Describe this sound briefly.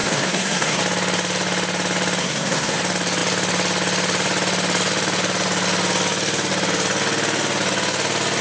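Sears Hydro-Trac garden tractor engine running steadily at idle.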